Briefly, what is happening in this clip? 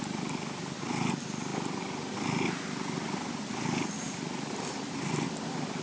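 Domestic cat purring steadily and faintly.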